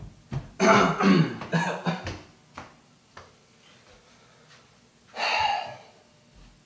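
A person coughing and clearing their throat: a rough run of coughs about half a second in, then one more short cough about five seconds in.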